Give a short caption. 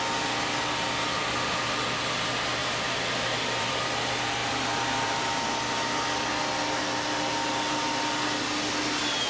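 Okuma Crown L1420 CNC lathe running through a program cycle.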